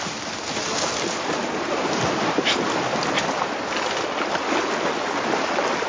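Steady rushing of river water, with scattered snaps and rustles of brush as cattle push through.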